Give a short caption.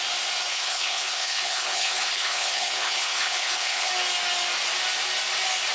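Bosch electric die grinder running at speed, its pink grinding stone grinding out the hole in a hardened steel hasp.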